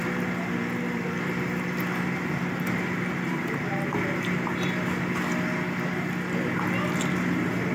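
A steady low hum with a few faint clicks and soft handling sounds as a cleaned squid is stuffed by hand with chopped tomato, onion and ginger.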